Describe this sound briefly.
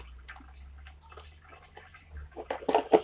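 Slime being squished and worked into other slime in a plastic tub: scattered wet clicks and squelches.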